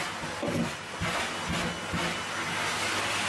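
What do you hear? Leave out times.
Henry canister vacuum cleaner running with a steady suction hiss, broken by several short knocks and clatters of the hose and tools against the floor and skirting board.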